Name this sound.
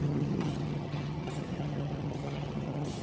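vehicle engine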